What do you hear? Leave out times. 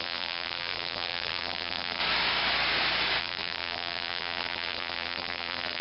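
Hot-water pressure washer running.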